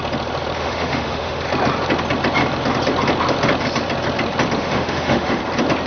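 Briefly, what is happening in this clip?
Heavy diesel engine running steadily.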